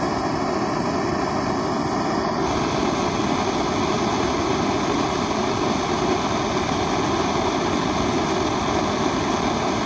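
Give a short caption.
SVEA No.100 kerosene pressure stove's roarer burner running at full flame: a steady, even roar of vaporised fuel burning.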